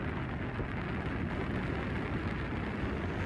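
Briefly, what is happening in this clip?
Steady rush of wind buffeting a phone's microphone while riding an electric scooter along a road.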